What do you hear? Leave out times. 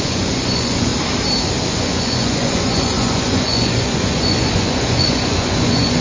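Steady running noise of a silicone cable production line.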